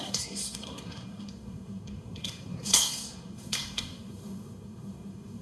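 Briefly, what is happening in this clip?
Metal measuring spoons clinking and clattering as they are handled.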